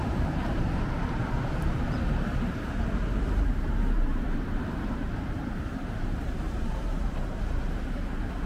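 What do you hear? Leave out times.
Road traffic on a city street.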